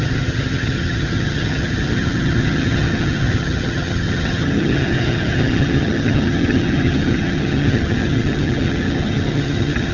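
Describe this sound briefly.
Sea-Doo personal watercraft engine running at speed over water, holding a steady pitch that shifts a little with the throttle.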